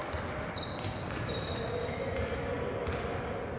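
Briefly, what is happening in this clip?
Live basketball play on a hardwood court: the ball bouncing, sneakers squeaking in short high chirps, and players' voices, echoing in a large, mostly empty arena.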